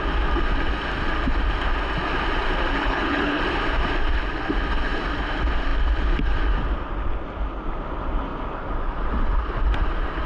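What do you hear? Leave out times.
Fast-flowing water of the River Derwent running high, a steady rush, with wind rumbling on the microphone.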